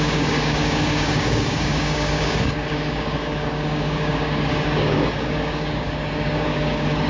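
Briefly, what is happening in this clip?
MAN TGS 26.320 garbage truck's diesel engine running steadily while the truck stands at the bin point, with a few clanks from the rear-loader body.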